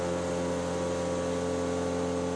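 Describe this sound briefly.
Single-engine floatplane's piston engine and propeller, heard from inside the cabin. It runs steadily at low power.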